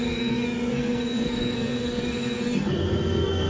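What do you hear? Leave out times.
Dremel DigiLab 3D45 3D printer running its automatic bed-leveling check: the motors moving the build platform and print head whine in steady tones that change pitch in steps as the axes change speed.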